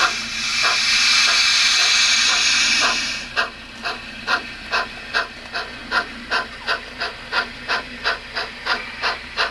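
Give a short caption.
Sound system of a model Baldwin 2-6-0 steam locomotive.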